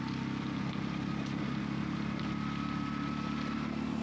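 Tuk tuk engine running steadily as it drives along, heard from inside the cab.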